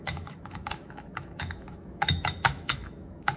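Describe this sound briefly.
Wooden chopsticks beating pancake batter in a glass bowl, clicking irregularly against the glass.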